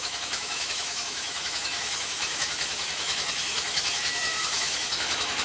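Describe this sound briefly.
Diesel engine running steadily, driving a bandsaw as its blade cuts lengthwise through a log.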